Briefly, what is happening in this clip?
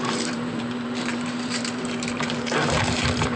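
Small plastic makeup items and a comb being handled and set into a plastic organizer: light rustling.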